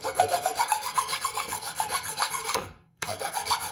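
Flat metal hand file scraping back and forth over clipped-off rusty nail stubs in an old barn-wood board, filing them down flush. The strokes are quick and short, several a second, with a brief pause about three seconds in.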